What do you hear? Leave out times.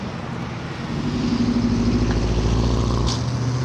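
A motor vehicle accelerating through the gears.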